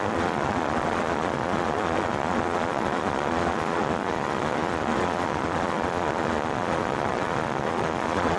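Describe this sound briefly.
Steady wind rushing on the microphone over the low hum of a string of CSX diesel locomotives moving slowly through the yard.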